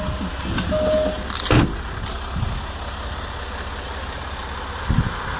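A Range Rover Sport's door-open warning chime pinging about once a second, then the driver's door shut with one solid thump just under two seconds in, after which the chime stops. A low steady rumble runs underneath, with a couple of softer thumps near the end.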